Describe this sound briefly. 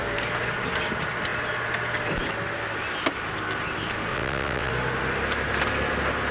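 Open safari game-drive vehicle driving slowly over a bumpy dirt track: a steady low engine hum with scattered short knocks and rattles from the vehicle.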